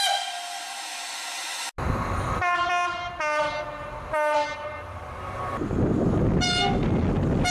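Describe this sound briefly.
Electric train horns sounding repeatedly.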